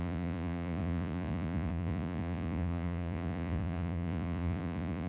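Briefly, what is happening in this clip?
Steady low rumble of jet airliner engine noise.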